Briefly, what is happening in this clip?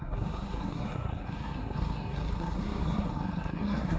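Hero Splendor motorcycle's single-cylinder four-stroke engine running at low speed on throttle over muddy ground.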